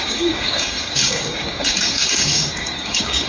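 Light clicks and scrapes of plates and utensils being handled, with a louder clatter of tableware near the end.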